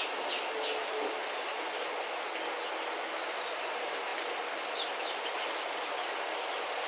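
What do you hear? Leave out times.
Outdoor ambience: a steady hiss of insects.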